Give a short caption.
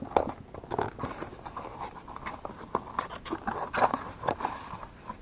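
A small cardboard blind box being opened by hand: scattered crinkles, clicks and scrapes as the thin card flaps are pried apart and the packing inside is handled.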